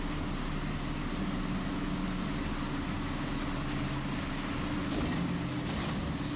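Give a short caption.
Inside a moving trolleybus: steady ride noise with a low hum from its electric drive and road noise from the wet street.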